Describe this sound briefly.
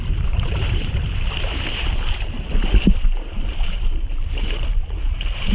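Shallow sea water sloshing and splashing as someone wades out onto a sandy beach, with wind buffeting the microphone in a constant low rumble.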